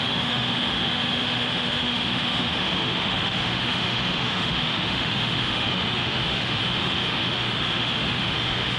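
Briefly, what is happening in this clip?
Cessna light aircraft's piston engine and propeller running steadily in flight, heard from inside the cabin as a loud, even drone with a strong hiss of engine and wind noise.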